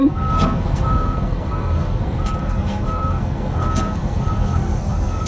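Vehicle backup alarm beeping a single steady tone about every 0.7 seconds over a low engine rumble, with a few sharp knocks.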